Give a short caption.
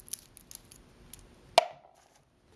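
Roasted cocoa beans being shelled by hand: scattered small cracks and clicks as the brittle shells pop off.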